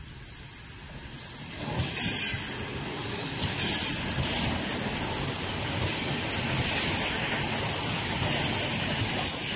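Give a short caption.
ED4M electric multiple unit approaching and passing close by.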